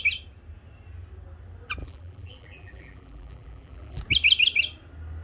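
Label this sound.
bulbul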